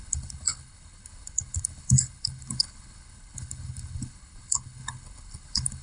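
Computer keyboard keystrokes: sparse, irregular clicks as code is typed, a few at a time with pauses between.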